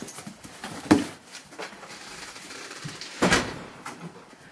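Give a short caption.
A dog being let back in through a door.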